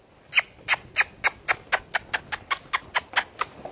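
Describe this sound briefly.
A handler making sharp kissing clicks with the mouth, the usual cue for a horse or mule to move forward.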